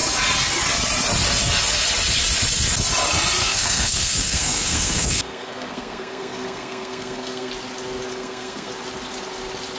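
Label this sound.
spray jet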